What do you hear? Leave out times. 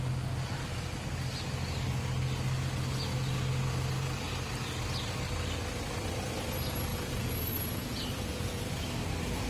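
Street traffic: car and motorbike engines running and passing.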